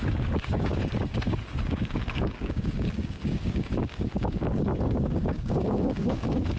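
Wind buffeting the microphone over the sound of a steel hardtail mountain bike descending fast: tyres rolling over loose stones and dry leaves, with a dense clatter of small knocks and rattles from the bike.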